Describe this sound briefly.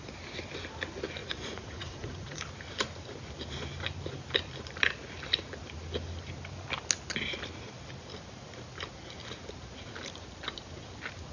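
A person biting into and chewing a Hot Pocket: quiet mouth sounds with scattered small crunches and clicks of the pastry crust.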